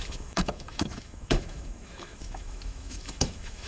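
Metal clamp band being fitted around the flange of a DE pool filter tank, giving a few sharp separate clicks and knocks against the tank, the loudest about one and a half seconds in.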